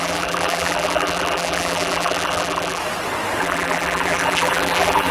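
A vehicle engine idling steadily under street noise.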